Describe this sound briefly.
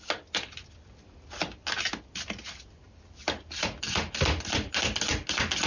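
Typing on a computer keyboard.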